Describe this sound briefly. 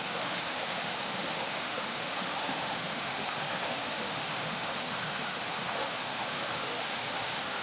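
Water of a small stream and waterfall running steadily over rocks, as a continuous hiss with a steady high-pitched edge.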